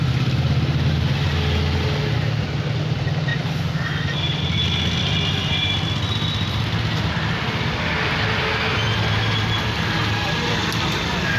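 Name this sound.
car engine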